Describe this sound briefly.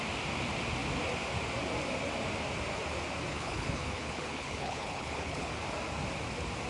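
Heavy rain falling steadily, an even hiss over a low rumble.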